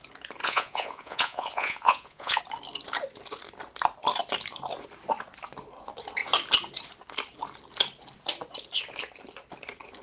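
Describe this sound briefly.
A person chewing a mouthful of gummy jelly candy, with wet, sticky smacks and clicks coming quickly and unevenly.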